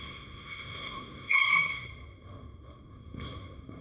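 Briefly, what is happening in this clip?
Charcoal scrubbed and dragged hard across a large sheet of paper in several bursts of scratchy hiss, squeaking sharply in short chirps as it catches on the paper.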